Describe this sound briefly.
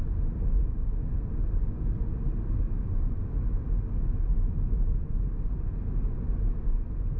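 Car driving on the road: a steady low rumble of engine and tyre noise.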